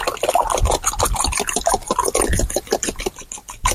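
Three raw eggs being whisked in a tub: quick, light clicks of the utensil striking the tub at several strokes a second. The strokes pause briefly about three-quarters of the way through, then start again.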